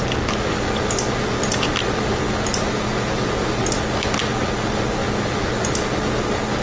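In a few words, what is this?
mouse clicks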